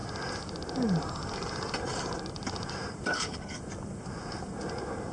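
Climbers scrambling on rock: metal climbing hardware clinking and boots scuffing against the rock, with one sharp, loud clack about three seconds in and a smaller one near the end.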